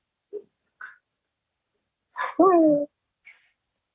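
A woman's voice saying one short drawn-out word, with a rise and fall in pitch, about two and a half seconds in, amid otherwise near-quiet pauses with a few faint small sounds.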